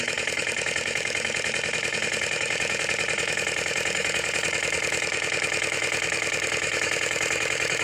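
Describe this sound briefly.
Two-wheel walking tractor's engine running steadily as it ploughs a furrow, growing gradually louder as it comes closer.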